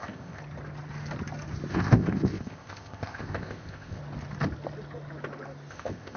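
Small fishing boat's motor running with a steady low hum, with wind buffeting the microphone, loudest about two seconds in, and a few scattered knocks.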